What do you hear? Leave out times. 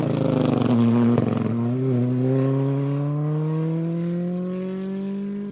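Rally cars at full throttle on a gravel stage, one after the other, engines rising in pitch through the gears with a short break at each gear change.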